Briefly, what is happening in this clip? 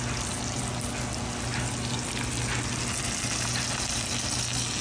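Striped bass fillets frying in canola oil and butter in a cast iron skillet: a steady sizzle with a few small pops, over a steady low hum.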